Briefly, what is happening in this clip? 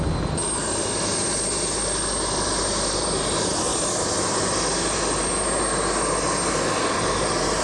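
Beriev A-40 Albatros amphibious jet's twin turbofan engines running as it taxis on the water: a loud, steady rush of jet noise with a high, thin whine on top.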